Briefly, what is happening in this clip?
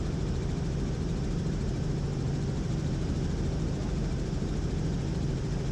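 Helicopter in cruising flight: steady engine and rotor noise with a constant low hum, unchanging throughout.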